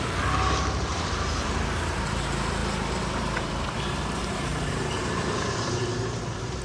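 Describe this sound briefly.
A motor vehicle passing close by on the street.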